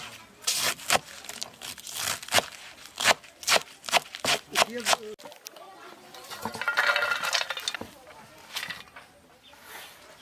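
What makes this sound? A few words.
knife chopping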